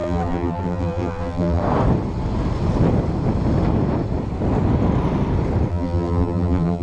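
Wind buffeting the microphone of a camera on a moving bicycle, a steady low rumble, with street traffic mixed in.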